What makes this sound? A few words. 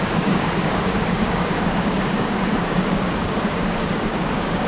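rushing noise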